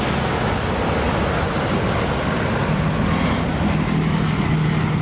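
Loud, steady road traffic noise from vehicles passing on a busy street, with an engine's low drone growing stronger in the second half.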